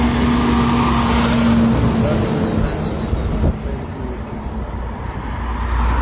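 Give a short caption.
Heavy truck approaching and passing close by.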